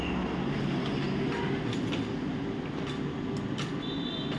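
Steady low background rumble, with light clicks and taps as oscilloscope probe leads and clips are handled. A brief high tone sounds about four seconds in.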